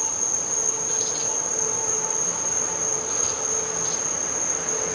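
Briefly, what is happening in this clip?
Crickets chirping in a steady high insect chorus, over a faint low hum.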